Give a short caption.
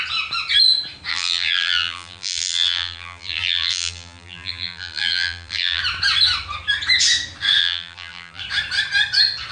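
Pet parrots, an Indian ringneck and an African grey, chattering and squawking in quick bursts with rapid trilled runs of notes, the sounds of the ringneck greeting the grey.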